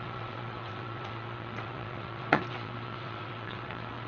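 Empty plastic soda bottles being handled, with a few faint ticks and one sharp click about halfway through, over a steady low hum.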